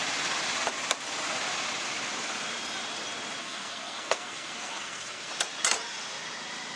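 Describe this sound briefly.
Busy street ambience: a steady traffic hum with faint background voices, broken by scattered short clinks and knocks as steel bowls and spice jars are handled on a steel counter.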